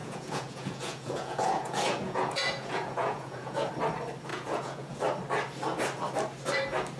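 Golden retriever panting quickly while it works, with a few sharp clicks as it noses and knocks small wooden pieces across the rug.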